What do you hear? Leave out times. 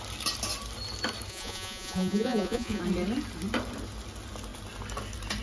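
Beaten egg with chopped onion frying in a small cast-iron pan on a gas burner: a steady sizzle, with a few light clicks.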